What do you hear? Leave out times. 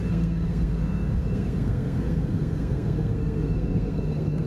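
Cabin noise of a McDonnell Douglas MD-80 rolling on the ground after landing: a steady low rumble with the drone of its rear-mounted Pratt & Whitney JT8D turbofans and a thin steady whine.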